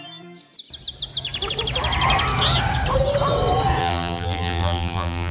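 Morning birdsong ambience: several birds chirping and trilling in quick repeated phrases, fading in about half a second in over a low steady rumble. A short pitched sound is heard at the very start.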